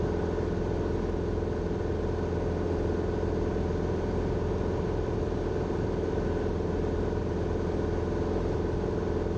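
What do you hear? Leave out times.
Grumman Tiger light aircraft's four-cylinder Lycoming engine and propeller running steadily in flight, a constant drone heard from inside the cockpit.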